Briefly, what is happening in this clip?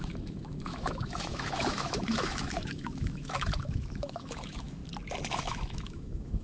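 Shallow bay water splashing and sloshing around a hooked speckled trout being brought to hand.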